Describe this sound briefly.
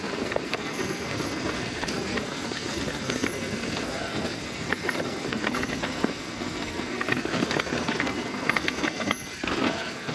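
Mountain bike descending a rough trail: a continuous clatter of tyres, chain and frame over rocks and roots, full of sharp knocks.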